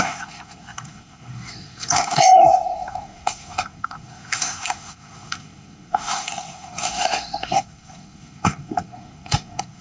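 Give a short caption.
A Fuji DL 95 (Discovery 90) 35mm compact film camera being operated.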